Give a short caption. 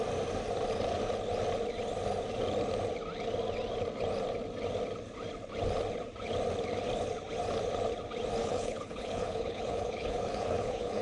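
Radio-controlled HPI Racing drift car driving, heard from a camera mounted on the car itself. Its drivetrain and tyres make a steady rushing noise on the concrete floor that swells and dips with the throttle.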